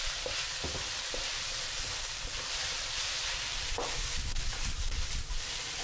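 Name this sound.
wok stir-frying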